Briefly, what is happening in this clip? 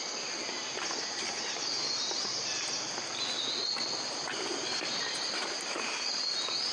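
Steady high-pitched drone of a forest insect chorus, with a few short chirps and scattered faint ticks and rustles over it.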